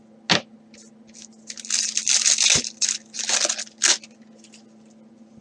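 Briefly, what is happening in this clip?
A Donruss baseball card pack's wrapper torn open by hand.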